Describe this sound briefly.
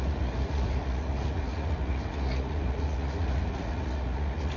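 Steady low rumble of a moving double-decker bus heard from inside, a New Routemaster hybrid, with engine and road noise and occasional faint clicks and rattles from the body.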